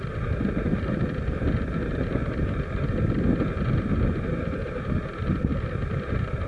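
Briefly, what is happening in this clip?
Farm machinery engines running in a field: a tractor and a bale stacker, with wind buffeting the microphone.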